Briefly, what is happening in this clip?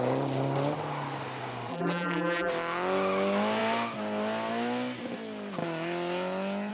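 Rally car engines at full throttle on a gravel special stage, two passes one after the other. Each engine note climbs and drops repeatedly as the car goes by.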